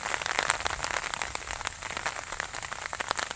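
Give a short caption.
Steady rain falling, drops pattering on leaves.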